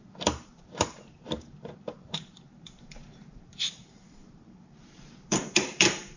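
Ratchet with a 10mm socket and extension clicking in short strokes, about twice a second, as the last bolts of a stock throttle body are backed out; then hand-handling noise as the throttle body comes free, with a few sharper metal clinks about five and a half seconds in.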